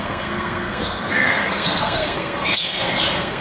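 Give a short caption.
Sunbird calling.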